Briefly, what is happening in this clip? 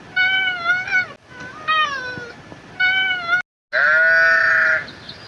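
Cats meowing in a series of separate calls: short, high, bending mews.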